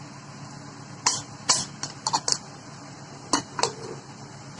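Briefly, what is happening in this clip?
Kitchen clatter.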